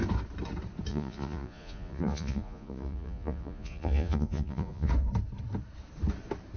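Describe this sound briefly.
Knocks and clatter of a motorcycle rear shock absorber and a tie-down ratchet strap being picked up and handled on a workbench, a handful of sharp knocks spread through it, over a low steady rumble.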